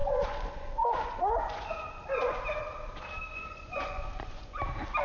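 Hunting hounds baying and yelping while running a fox: a string of short cries that bend in pitch, with some longer held notes in the middle.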